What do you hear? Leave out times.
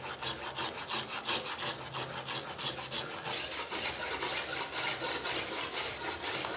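A hand tool scraping rapidly back and forth over a heavily rusted steel knife blade, knocking off flaky surface rust.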